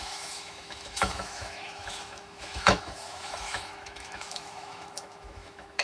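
Kitchen handling noises: two sharp knocks about a second and three seconds in, scattered light clicks and rustling, over a faint steady hum.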